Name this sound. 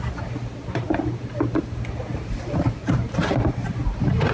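plastic lid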